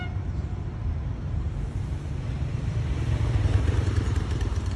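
A horn note cuts off just after the start, then the low, steady engine rumble of the D20E diesel locomotive drawing near, growing a little louder around the middle.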